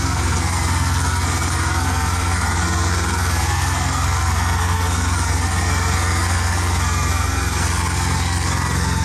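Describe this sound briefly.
New Holland 640 tractor's diesel engine running steadily under load as it pulls a heavily loaded trolley of maize through soft, rain-wet ground where it keeps getting stuck.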